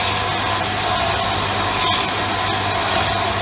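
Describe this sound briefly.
Automatic rotary-disc vial crimp capping machine running.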